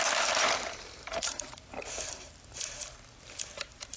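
Close-up eating-show mouth and handling sounds: a short rush of rustling noise at the start, then scattered small clicks, ending in a sip through a drinking straw from a paper soda cup.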